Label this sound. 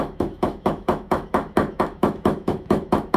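canvas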